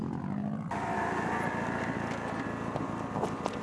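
Rally car engine idling steadily. About a second in, the sound switches abruptly to another rally car's engine idling, with a few faint clicks near the end.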